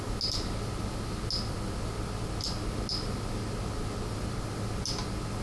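Computer mouse clicking: about seven short, sharp clicks at irregular intervals, two of them close together near the start, over a faint steady hum.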